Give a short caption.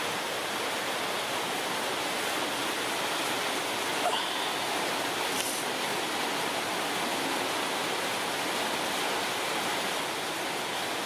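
A steady, even rushing hiss.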